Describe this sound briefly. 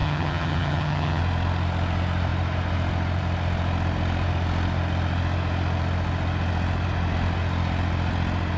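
Swaraj 855 FE tractor's three-cylinder diesel engine running steadily under load while it pulls and drives a rotavator tilling the soil, a deep, even hum with the rattle of the implement over it.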